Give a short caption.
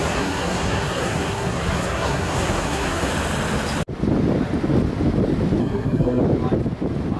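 Wind buffeting the camera microphone over the rush of water, a loud, dull rumble that cuts off and restarts abruptly several times as the clips change.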